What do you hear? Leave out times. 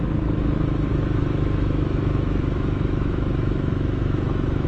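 Motorcycle engine running under way.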